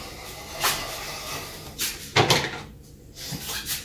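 A few light knocks and clatters of kitchen things being handled, the loudest about two and a half seconds in.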